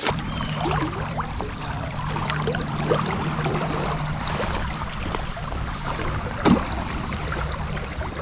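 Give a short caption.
River water running and trickling steadily, with scattered faint clicks.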